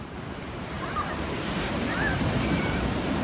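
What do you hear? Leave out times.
Ocean surf breaking and washing up a sandy beach.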